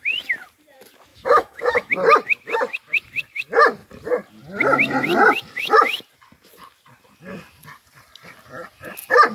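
Large Anatolian shepherd-type flock-guarding dogs barking in repeated clusters of short barks, with a lull in the middle and more barks near the end.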